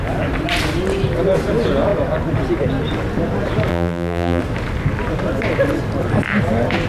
Le, Av. du Grand Port, Aix-les-Bains, France - Boulistes
Les joueurs de pétanque sous les platanes au Grand Port. ça roule ça s'entrechoque ça discute de la partie...